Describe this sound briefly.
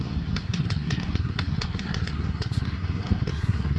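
Dirt bike engines running.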